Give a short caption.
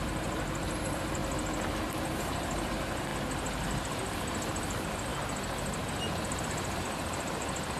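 Renault Clio learner car's engine running at low speed as it creeps through a manoeuvring course.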